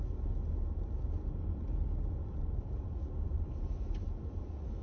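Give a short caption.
Steady low rumble of a car on the move heard from inside the cabin: engine and tyre noise, with a few faint clicks.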